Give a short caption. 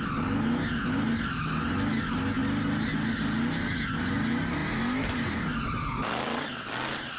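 Twin-turbo LS V8 in a Fox-body Mustang drift car, revving hard with its pitch climbing and falling again and again, while the tyres skid and squeal. It eases off briefly a few times along the way.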